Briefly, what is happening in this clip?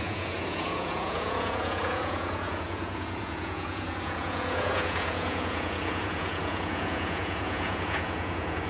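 Wood chipper running steadily under its engine, with a few sharp cracks as redwood branches are drawn in and chipped.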